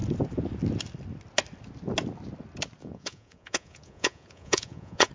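Side axe chopping down the side of a seasoned birch log, trimming wood away to shape a mallet handle: a run of sharp chops, about two a second.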